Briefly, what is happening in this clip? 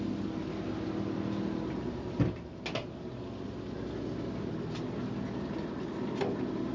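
Large fishing party boat's engine machinery running with a steady low drone.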